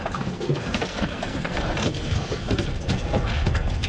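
Wind rumbling on the microphone aboard a small fishing boat, with many irregular sharp clicks and knocks.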